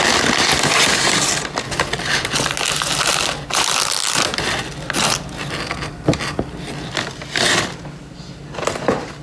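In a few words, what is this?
paper bag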